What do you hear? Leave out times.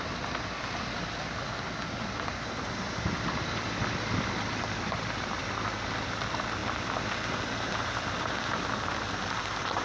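A vehicle driving on a dirt road: a dense crackle from the tyres on gravel over a low, steady engine drone.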